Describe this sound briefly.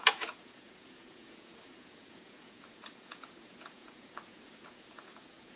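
Light clicking at a computer.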